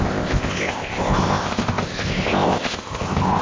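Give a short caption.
Wind buffeting the phone's microphone, with the irregular steps of climbers walking in snow.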